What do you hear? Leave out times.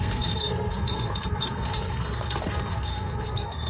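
Metal tags jingling on a dog's collar during tug-of-war play, over a steady low rumble.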